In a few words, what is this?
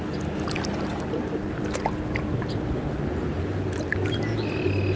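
motor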